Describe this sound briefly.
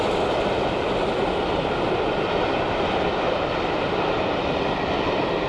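Steam-hauled train's passenger coaches rolling past on the rails, a steady running noise with rhythmic wheel clatter.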